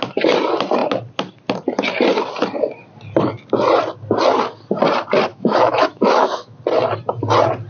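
People talking in short bursts, with a few sharp clicks or knocks among the words.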